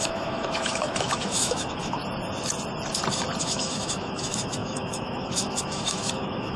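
River water running: a steady rushing with many small scattered clicks and ticks.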